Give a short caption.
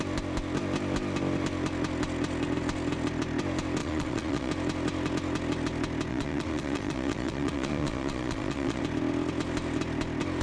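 1987 Yamaha YZ490's two-stroke single-cylinder engine running and being revved.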